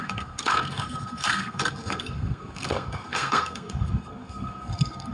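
Hands handling a plastic HO scale model diesel locomotive and its clear plastic packaging tray: a string of sharp plastic clicks and knocks, the loudest about half a second in, as the model is set down and picked up again.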